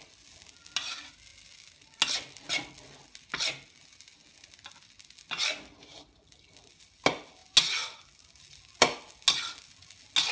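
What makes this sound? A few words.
wok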